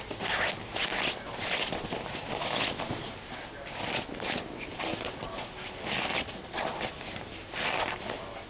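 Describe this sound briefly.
Irregular scratchy rustling and scraping of a bedspread as a small pet scrambles about on it.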